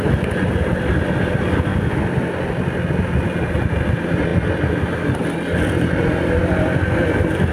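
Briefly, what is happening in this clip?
An old Yamaha Vega's single-cylinder four-stroke engine running steadily while the motorcycle is ridden along a road, with heavy wind and road rumble on the mic.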